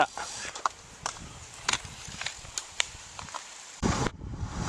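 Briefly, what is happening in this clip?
Wind rushing over the microphone of a camera carried by a rider on a moving road bike.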